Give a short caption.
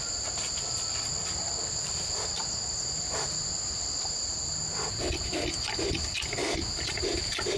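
Forest insects droning steadily in two even, high tones.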